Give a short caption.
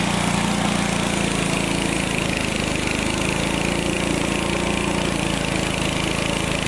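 Frontier OS23 bandsaw sawmill cutting a log: its small engine runs steadily under load, with the band blade and sawdust adding a steady high hiss.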